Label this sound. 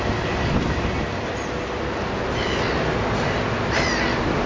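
bird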